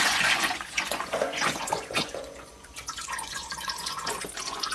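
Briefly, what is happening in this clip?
Insulating oil from an X-ray head being poured from a pan into an empty plastic bucket.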